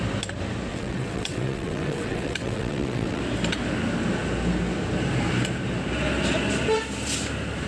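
Steel knife slicing a guava on a cutting board, the blade knocking on the board about once a second, over steady street traffic with a vehicle horn sounding near the end.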